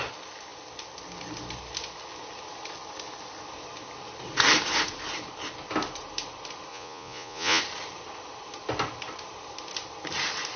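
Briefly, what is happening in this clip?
Stainless steel saucepan and its lid clinking and clanking now and then over a steady faint hiss.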